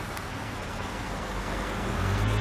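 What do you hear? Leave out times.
Road traffic on a wet street.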